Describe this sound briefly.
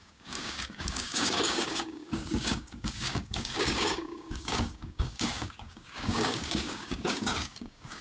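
White tissue paper crinkling and a paper gift bag rustling as the tissue is pulled out by hand, in uneven rustles with short pauses between.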